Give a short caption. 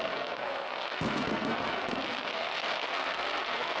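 Aerial fireworks bursting: about five heavy booms at uneven gaps over continuous crackling of sparks.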